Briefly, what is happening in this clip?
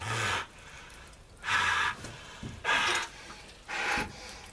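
Police dog breathing hard.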